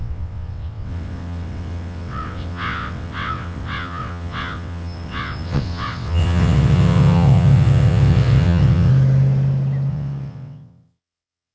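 A run of about seven short, arched bird-like calls. Then, just past halfway, a car's engine comes in suddenly as a loud steady low drone with a rush of air noise, and fades out shortly before the end.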